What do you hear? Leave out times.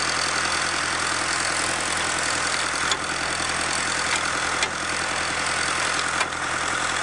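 An engine idling steadily, with a few sharp metallic clicks.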